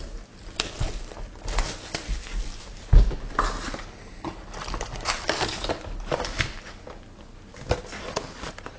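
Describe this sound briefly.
Foil trading-card packs crinkling and tearing as they are handled, pulled from the box and ripped open, in irregular rustling bursts. A few dull thumps.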